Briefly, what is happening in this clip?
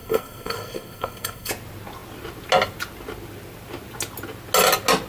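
Soft scattered clicks and smacks of chewing raw dandelion salad close to a lapel microphone.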